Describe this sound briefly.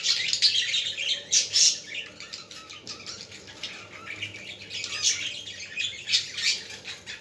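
Several caged budgerigars chattering and chirping without a break, a busy warble mixed with sharper chirps and squawks.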